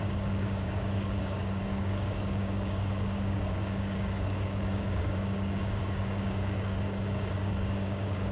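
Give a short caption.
Steady low hum with a constant background noise, unchanging throughout; no distinct handling clicks stand out above it.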